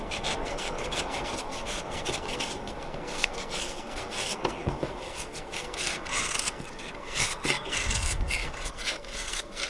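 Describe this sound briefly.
Large knife blade scraping flakes off a ball of jaggery into a wooden bowl: a quick, continuous run of short scraping strokes.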